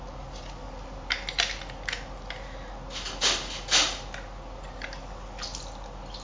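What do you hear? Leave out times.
Lime juice being pressed out with a hinged plastic lime squeezer and dripping onto fish in a glass dish: light clicks and drips.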